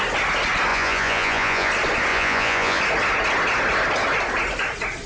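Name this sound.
applause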